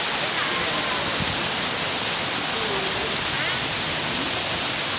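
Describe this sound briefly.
Man-made waterfall pouring over artificial rock into a pool: a loud, steady rush of falling water, with faint passing voices now and then.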